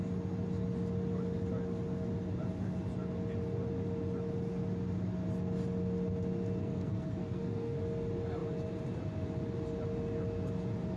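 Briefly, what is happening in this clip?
Cabin noise of an Embraer E-175 taxiing, heard from a seat beside the wing.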